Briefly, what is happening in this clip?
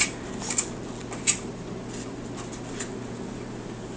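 A toddler's hands tapping on a window sill and glass: scattered light taps.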